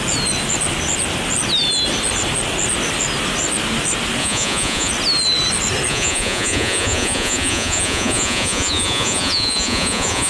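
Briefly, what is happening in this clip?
Steady rush of a small waterfall tumbling through a rocky stream.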